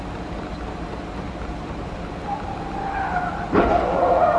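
Tyres squealing under hard braking, then a sudden crash of vehicles colliding near the end, with squealing carrying on briefly after the impact. A steady hum of engine and road noise runs underneath.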